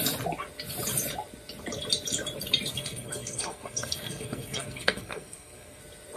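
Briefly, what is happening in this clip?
Water bubbling faintly in a glass dab rig as a hit is drawn through it.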